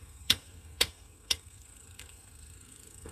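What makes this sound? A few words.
hammer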